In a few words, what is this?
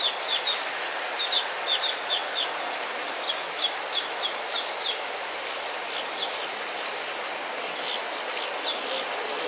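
bird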